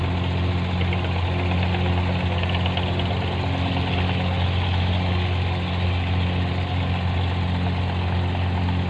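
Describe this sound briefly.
Wooden abra water taxi's inboard diesel engine running steadily under way, heard from on board.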